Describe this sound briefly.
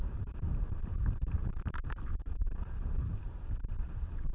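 Wind buffeting the microphone over the rumble of tyres rolling fast on a gravel road.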